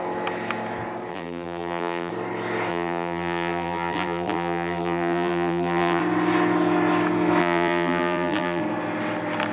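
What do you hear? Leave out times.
Propeller-driven light aircraft.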